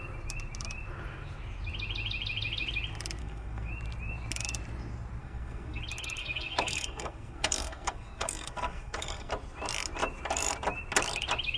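Hand socket ratchet clicking in quick runs from about halfway through, as it drives a thread-cutting bolt to cut threads into a bolt hole at the front of a Jeep Wrangler JK. A bird sings short repeated trills in the first half and again near the end.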